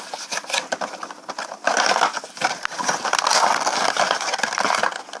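Cardboard Funko Pop window box being opened by hand, its flaps and clear plastic insert rustling and crinkling, with irregular clicks and scrapes.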